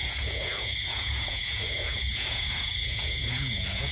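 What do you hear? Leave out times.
Night chorus of crickets and frogs: steady high-pitched insect trilling at several pitches over a low rumble.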